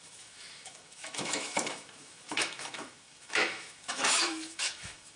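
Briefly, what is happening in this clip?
DeWalt one-handed bar clamps being set and squeezed tight on a thin strip of wood on a plywood bench.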